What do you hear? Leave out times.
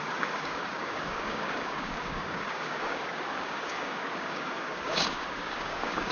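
Steady rush of a riffled river current.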